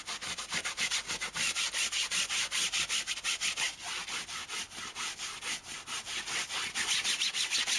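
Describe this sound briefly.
A gloved hand scrubs foamed fabric bus-seat upholstery in fast rubbing strokes.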